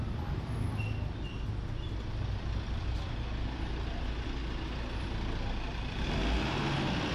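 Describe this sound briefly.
Slow street traffic passing close by: the steady low rumble of car and minibus engines.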